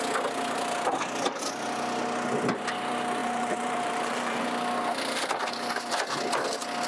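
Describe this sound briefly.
Eastonmade 12-22 commercial hydraulic log splitter running with a steady whine while its box wedge splits a northern red oak round.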